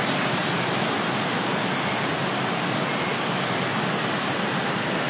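Steady rushing roar of Thiruparappu Falls, the water pouring without a break and holding an even level.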